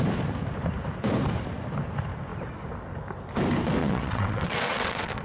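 Aerial firework shells bursting overhead: several loud booms a second or two apart, each trailing off, with a spell of crackle in between.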